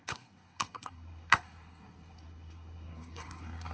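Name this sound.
hatchet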